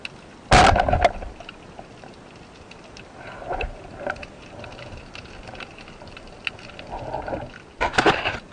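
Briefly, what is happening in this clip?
Underwater ambience picked up by a speargun-mounted camera in its housing: scattered sharp clicks and ticks.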